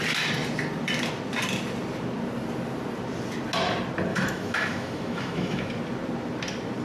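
Irregular clinks and knocks of small metal hardware and parts being handled and fitted into an aluminium-extrusion frame, about half a dozen of them, with the sharpest knock about three and a half seconds in.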